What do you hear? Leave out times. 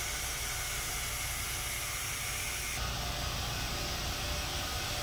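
Loud, steady machinery din of a container ship's engine room while under way: a constant low hum under a dense hiss from running engines and plant.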